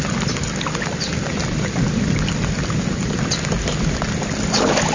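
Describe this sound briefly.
Water lapping and splashing around a small fishing boat in short, irregular bursts, over a steady low rumble of wind on the microphone.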